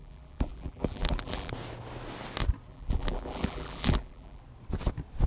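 Handling noise from a phone being picked up and fingered close to its microphone: irregular rustling, rubbing and clicking, with one sharp knock a little past the middle.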